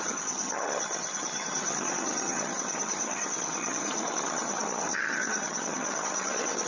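A cricket trilling steadily on one high, finely pulsing note. A short squeak cuts in about four and a half seconds in.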